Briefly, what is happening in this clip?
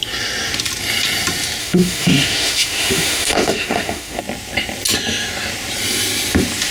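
Handling noise from hand work on the toilet's plumbing: scattered light clicks and taps with some rubbing and faint hiss between them.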